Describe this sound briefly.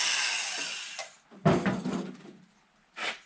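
A handheld electric drill spins a 45-degree valve seat grinding stone on its pilot shaft against the cast-iron valve seat of a hit-and-miss engine head, cutting a new face into the worn seat.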